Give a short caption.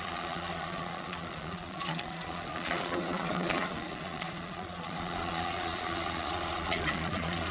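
Diesel engines of heavy earthmoving machines running: Toyota Dyna dump trucks and a CAT 320D2 hydraulic excavator at work.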